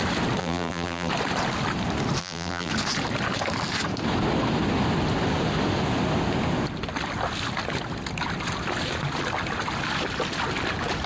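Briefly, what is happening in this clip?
Shallow tide-pool water sloshing and splashing as a person and a dog wade through it, with many small, sharp splashes.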